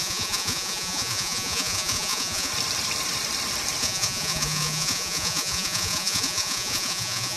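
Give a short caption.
Water showering onto a metal gas grill and splashing as it runs off the lid and front panel in a steady hiss.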